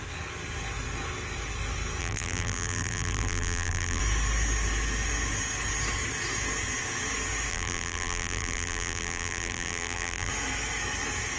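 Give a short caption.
KitchenAid Artisan stand mixer running with its flat beater mixing cake batter.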